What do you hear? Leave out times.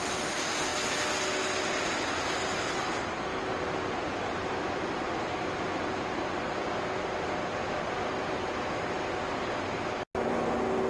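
Twilight Express sleeper train behind an EF81 electric locomotive moving slowly along a covered station platform: steady rumble of wheels on rail and locomotive running noise with a few steady humming tones.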